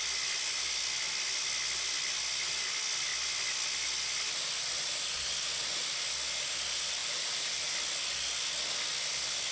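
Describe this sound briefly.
Home-built circular knitting machine with 3D-printed parts running: an electric motor turns the plastic gears and needle cylinder with a steady mechanical running noise.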